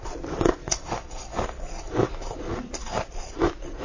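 Shaved ice crunching: a run of crisp, irregular crunches, two or three a second.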